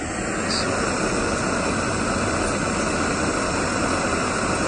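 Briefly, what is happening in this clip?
Jetboil stove's gas burner running, a steady rushing flame noise under the cooking cup.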